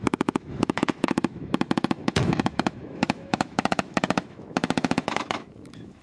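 Repeated short bursts of rapid sharp bangs, several cracks to each burst, from battle-simulation charges and blank fire in a staged ambush on a military truck. The bursts die down near the end.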